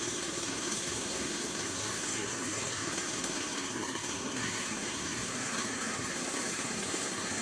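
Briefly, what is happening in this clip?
PDTHR-300 truck-mounted water well drilling rig running under test, its engine and air compressor at work and compressed air blasting dust out around the drill head.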